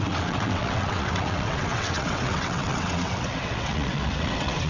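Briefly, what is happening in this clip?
OO gauge model train, a Gresley A4 locomotive hauling a rake of coaches, running over the layout's track with a steady low rumble of motor and wheels on rail.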